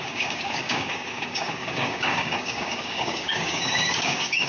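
Steel crawler tracks of a Cat 320D excavator clanking irregularly as the machine travels, with a brief high metallic squeal about three and a half seconds in.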